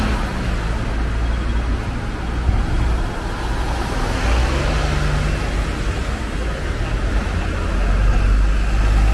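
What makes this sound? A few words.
road traffic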